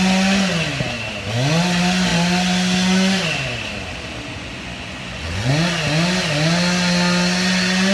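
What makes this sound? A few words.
chainsaw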